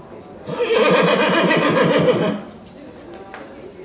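An Oldenburg horse whinnying once: a loud call of about two seconds, starting a little under a second in.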